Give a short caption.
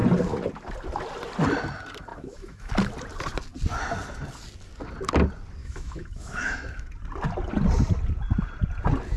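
Noise on board a small boat at sea: water and wind surging unevenly against the hull and microphone.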